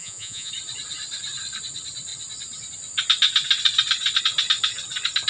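A chorus of small calling animals from the swamp: a rapid, even chirping of about ten pulses a second over a steady high buzz. It is faint at first and grows much louder about three seconds in.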